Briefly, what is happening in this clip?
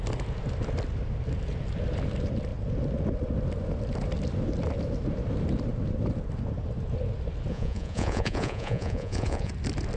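Wind buffeting an action camera's microphone on a moving bicycle: a loud, steady rumble.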